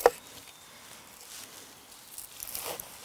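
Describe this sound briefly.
Kitchen knife cutting through an ember-roasted red cabbage head on a wooden chopping board.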